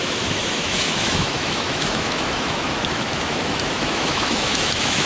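Mountain stream flowing over rocks close by: a steady, even rush of water.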